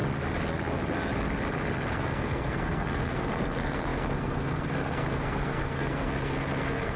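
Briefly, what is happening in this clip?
Helicopter in flight, its rotor and engine running steadily, heard from aboard.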